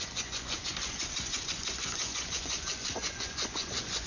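A shaker jar of diamond dust glitter shaken rapidly and steadily, the fine glitter rattling inside it in faint, even strokes about six or seven times a second.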